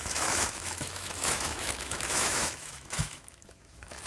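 Clear plastic storage bag crinkling and rustling in irregular bursts as a snapback cap is pulled out of it, with a short soft knock about three seconds in.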